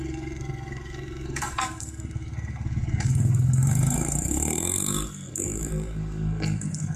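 Honda CRF70F dirt bike's small four-stroke single-cylinder engine running, then revving up with a rising pitch about three seconds in as the bike pulls away, before dropping back to a quieter, steady note as it rides off.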